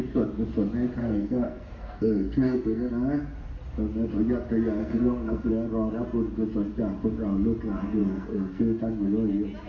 Soundscapes > Urban
Monk's Voice at Wat Arun, Bangkok, Thailand (Feb 23, 2019)
Field recording of a monk speaking softly at Wat Arun temple in Bangkok. Includes temple reverb and surrounding ambient noise.
Bangkok, Thailand, echo, human, spiritual, ambient, temple, Wat, voice, Arun, monk